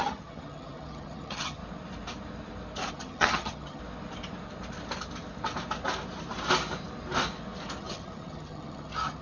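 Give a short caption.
Scrap computer motherboards clicking and clattering as they are picked from a pile and dropped into a woven plastic sack.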